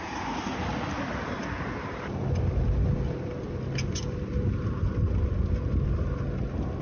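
Road traffic: motor vehicles going by as a steady rush. About two seconds in it changes abruptly to a deeper, louder rumble.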